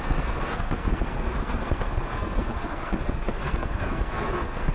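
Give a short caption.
Steady road noise heard from inside a moving car: tyres and wind rushing evenly, with no distinct knocks or tones.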